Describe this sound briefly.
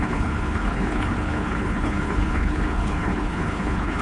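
Steady background hum with a low rumble and a few constant tones, broken by a handful of faint clicks.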